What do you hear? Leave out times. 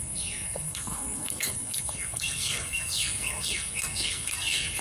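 Small birds chirping.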